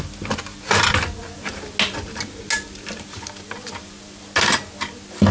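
Plastic case of an Amstrad NC100 notepad computer being worked apart by hand: a handful of sharp, irregular plastic clicks and knocks as the top shell comes free of its clips and is lifted off.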